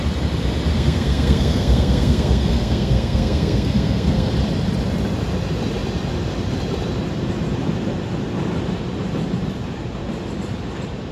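CSX freight train passing below, led by a diesel locomotive, then its cars including a tank car rolling by. It is loudest about two seconds in and slowly fades.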